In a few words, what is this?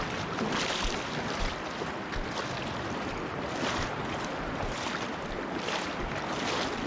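water splashing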